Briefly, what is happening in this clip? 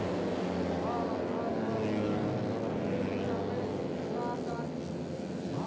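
A pack of 130 cc four-stroke underbone racing motorcycles passing at full throttle, many engines revving up and down over one another.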